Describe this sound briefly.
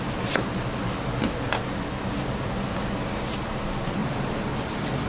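Kitchen knife striking a thick round plastic chopping block.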